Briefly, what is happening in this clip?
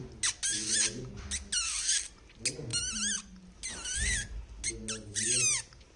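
Rose-ringed parakeet chattering at its mirror reflection: a string of short, sharp high squeaks and several warbling, wavering high calls, with lower voice-like mumbling in between.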